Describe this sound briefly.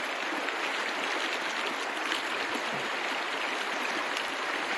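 Shallow, rocky stream running steadily over a riffle, an even, unbroken rush of water.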